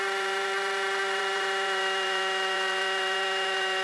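Cordless drill running at full speed, boring a fixing hole into a stone wall, with a steady whine that holds one pitch.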